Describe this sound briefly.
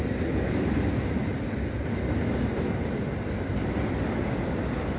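A freight train passing close by.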